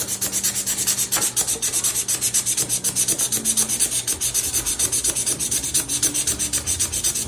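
Sharpie permanent marker scribbling on paper, rubbing back and forth in quick, even strokes, several a second, as a shape is filled in solid black.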